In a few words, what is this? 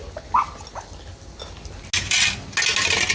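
puppy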